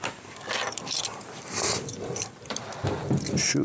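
A scatter of sharp clinks and a short rattle of small hard objects being handled, with a brief rustle in the middle; a man starts to speak at the very end.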